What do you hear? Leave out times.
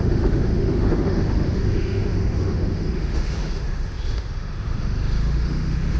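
Motorcycle engine running under way, its pitch rising and falling as the rider speeds up and slows, with wind rush on the microphone and surrounding traffic. A few short high horn beeps sound.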